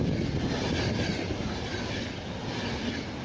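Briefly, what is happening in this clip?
Passenger coaches of an express train passing close at speed, their wheels clattering in a steady repeating rhythm under a continuous rushing rail noise.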